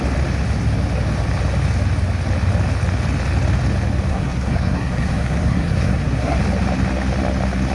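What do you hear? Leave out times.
EH-101 Merlin helicopter hovering low, its five-blade rotor and three turbines making a loud, steady drone with a deep rotor beat.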